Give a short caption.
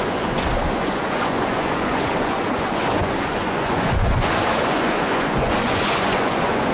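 Fast whitewater river rushing and churning around a canoe running standing waves.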